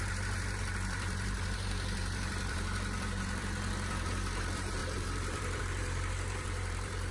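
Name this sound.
bulldozer engine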